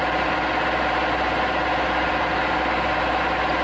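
Stanko 6A82III milling machine's vertical-head spindle running free at 1000 RPM: a steady mechanical hum with several held tones.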